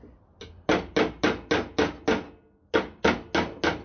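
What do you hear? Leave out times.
Hammer striking the nails in an old wooden fence board to knock them out.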